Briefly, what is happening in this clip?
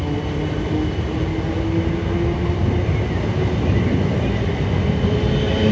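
Class 455 electric multiple unit running through the station, a steady rumble with the whine of its DC traction motors.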